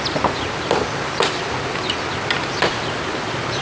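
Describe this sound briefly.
Chopping with a blade, probably into bamboo.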